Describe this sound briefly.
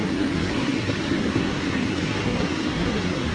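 Freight train of tank wagons rolling past: a steady rumble of steel wheels on the rails, slowly growing louder.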